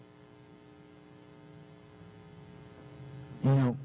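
Steady electrical mains hum with a stack of evenly spaced overtones, low in level. A man's voice starts speaking near the end.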